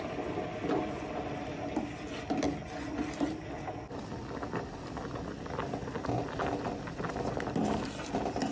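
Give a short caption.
Stainless-steel pot of vegetable broth boiling while a ladle stirs it, clinking and scraping against the pot's sides in irregular knocks.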